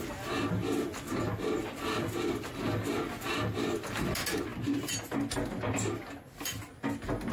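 Old Ruston diesel engine being cranked over by hand to start it, with a quick rhythmic pulsing as the flywheel is swung round. From about halfway through come several sharp metallic knocks and clanks.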